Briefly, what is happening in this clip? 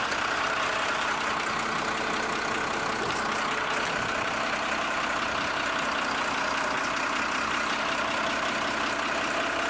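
Iveco Eurocargo 135E23 truck's six-cylinder diesel engine idling steadily.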